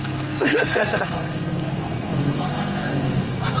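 A car engine idling steadily under the scene, with a man's voice speaking briefly about a second in.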